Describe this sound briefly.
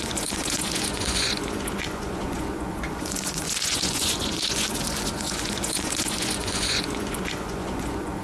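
Melted face of a half wheel of raclette cheese bubbling and crackling: an irregular run of small pops and ticks, with a few sharper pops now and then.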